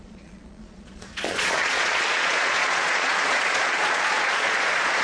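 The choir's last faint held note dies away, then audience applause breaks out suddenly about one and a half seconds in and keeps up steadily.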